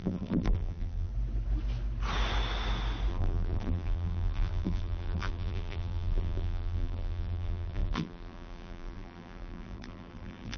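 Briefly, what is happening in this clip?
Suzuki 115 outboard motor running under way.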